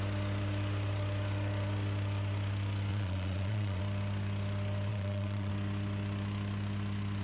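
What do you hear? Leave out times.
Engine of a piece of earthmoving equipment running steadily at one constant speed, a deep even hum that never changes pitch.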